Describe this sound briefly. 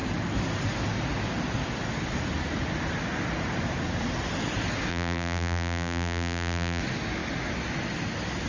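Steady street traffic noise.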